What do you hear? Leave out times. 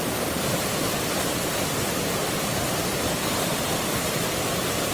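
Small woodland waterfall pouring into a pool: a steady, unbroken rush of falling water.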